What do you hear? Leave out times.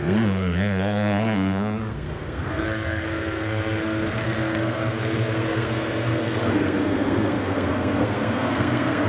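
A motocross bike's engine revving up and down as it rides through ruts.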